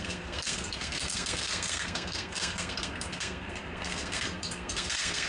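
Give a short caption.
Foil wrapper of a trading-card pack crinkling and tearing as it is pulled open by hand.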